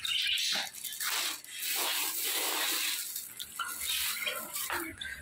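Footsteps scuffing on a tiled rooftop floor at walking pace, about one step every two-thirds of a second, with a few light clicks.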